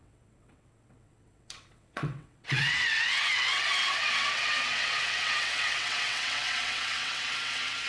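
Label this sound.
cordless screwdriver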